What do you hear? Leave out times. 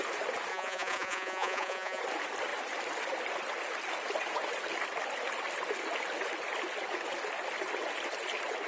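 Creek water running steadily over rocks, an even rushing without let-up.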